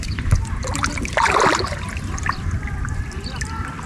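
Water splashing and trickling, with one louder splash about one and a half seconds in.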